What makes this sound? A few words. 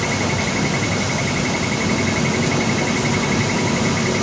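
metal detector alarm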